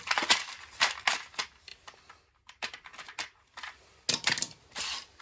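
Small plastic Wago lever connectors and wire nuts rattling and clicking in a plastic compartment organizer as they are picked at and pried out with pliers: irregular clusters of sharp clicks, with a brief lull about halfway.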